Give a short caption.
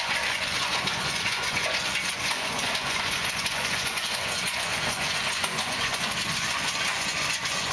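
Kongskilde Stonebear stone picker at work, a dense continuous clatter and rattle of stones being raked up and thrown against its metal hopper, over the tractor's engine running under load.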